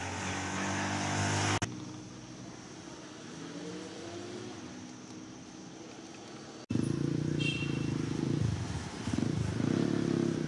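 Motor vehicle engines in road traffic. One grows louder until the sound cuts off abruptly about a second in, then a steadier engine sound runs until a second sudden cut past halfway, after which the engine noise is louder and denser.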